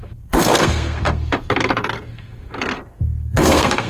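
Two rifle shots from an AR-15 with a 14.5-inch barrel firing 5.56, about three seconds apart, one about half a second in and one near the end. Each loud crack is followed by about a second of fainter clicks and ringing.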